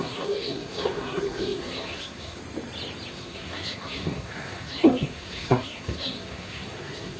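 Small birds chirping faintly in quick, short, repeated calls, with two short knocks about five seconds in.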